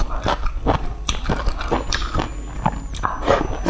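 Close-up mouth sounds of eating noodles: a run of wet chewing clicks and lip smacks, then a louder slurp near the end as more noodles are drawn in.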